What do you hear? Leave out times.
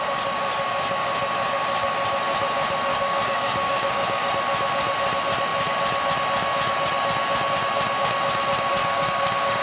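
Vacuum cleaner running with a steady whine and a rush of air.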